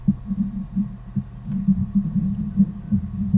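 Low, irregular bass pulses throbbing over a steady hum, starting about half a second in and stopping at the end.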